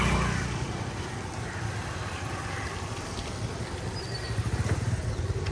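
A low engine rumble, like a motor vehicle running close by, loudest at the start and again about four and a half seconds in.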